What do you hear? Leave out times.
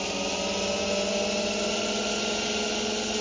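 Electric motor and rotor of a radio-controlled scale Agusta A109 helicopter spinning up from rest.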